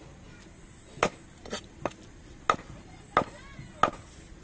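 Large fish-cutting knife chopping through fish on a wooden chopping block: four sharp chops, the first about a second in and the last three quicker, about two-thirds of a second apart.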